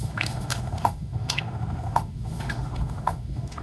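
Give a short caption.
Electric breast pump running.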